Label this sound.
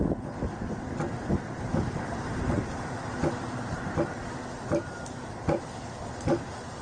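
rice pounder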